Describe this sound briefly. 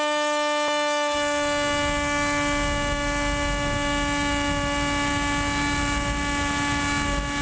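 AXN Floater Jet RC plane's electric motor and propeller spinning up sharply, a rising whine that levels off into a steady high tone, with loud wind rush over the camera mounted on the plane.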